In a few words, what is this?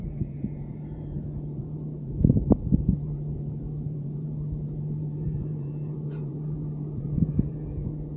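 wind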